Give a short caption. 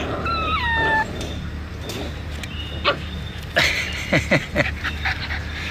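Pembroke Welsh corgi puppies whimpering.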